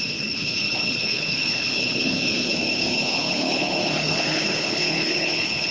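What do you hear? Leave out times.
A steady, high-pitched insect drone.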